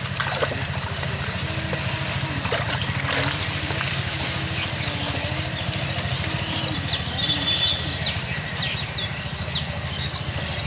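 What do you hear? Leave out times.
A steady low engine-like drone, with water sloshing and splashing as a man wades through a pond among water hyacinth.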